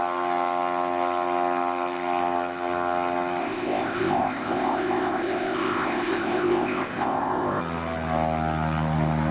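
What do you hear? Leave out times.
Pacific Aerospace Cresco 08-600's Honeywell LTP101 turboprop running uncowled on a ground engine run: a steady turbine whine over the propeller's drone.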